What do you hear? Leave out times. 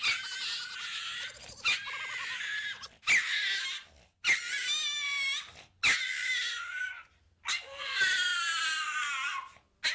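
A small dog barking: a few short, separate barks.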